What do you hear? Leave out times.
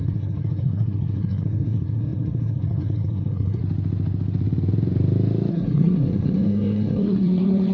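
Yamaha R15 V3's single-cylinder engine breathing through an aftermarket knock-off M4 slip-on muffler, idling on the stand.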